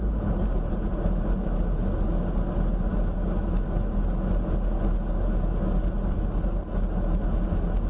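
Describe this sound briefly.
Car engine idling steadily, heard from inside the stationary car's cabin as an even, unchanging rumble.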